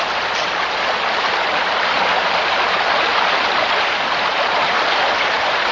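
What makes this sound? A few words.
water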